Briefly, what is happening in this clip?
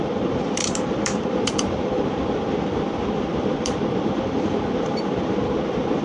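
Steady running of a furnace fan.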